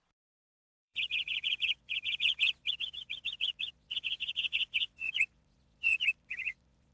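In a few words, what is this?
bird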